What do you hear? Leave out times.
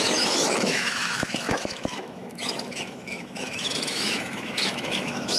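Radio-controlled monster truck running on a dirt track: its motor whines in repeated surges as the throttle is worked.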